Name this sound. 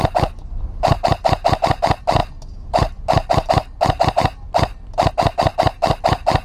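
airsoft gun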